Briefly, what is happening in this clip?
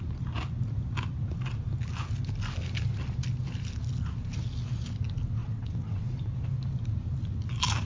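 A man chewing and crunching Quest protein chips close to the microphone: irregular crisp crunches between quieter chewing.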